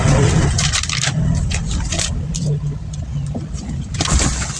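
Paper and a laminated plastic card being handled, with scattered clicks and rustles over a steady low hum.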